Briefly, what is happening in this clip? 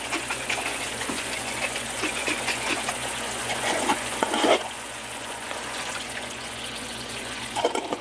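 Soy-and-hoisin sauce simmering at a rolling boil in a nonstick skillet.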